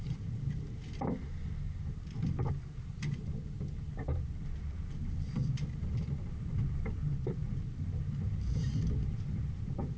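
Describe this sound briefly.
A Catalina 22 sailboat under sail in a strong breeze: wind buffets the microphone in a heavy low rumble.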